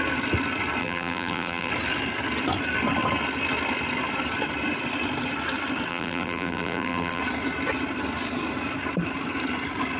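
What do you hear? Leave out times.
An engine running steadily.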